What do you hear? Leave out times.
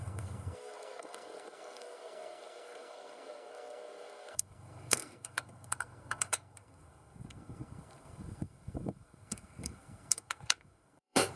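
Scattered metal clicks and clinks of a swivel spark-plug socket and wrench as a new spark plug is seated in the socket and tightened into the cylinder head. A steady low hum runs underneath and breaks off abruptly at several points.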